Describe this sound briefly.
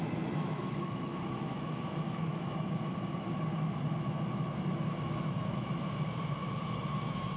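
Nishitetsu Tenjin-Ōmuta Line electric train running.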